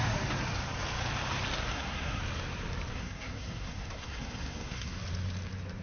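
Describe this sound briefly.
Diesel semi-truck with a tall trailer driving past close by.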